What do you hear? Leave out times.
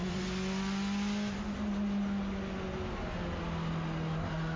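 Turbocharged 2.0-litre four-cylinder engine of a Mitsubishi Lancer Evolution X race car, heard from inside the cabin under hard acceleration.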